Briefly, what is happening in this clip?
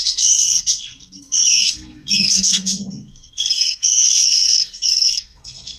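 Budgerigars chirping in a cage.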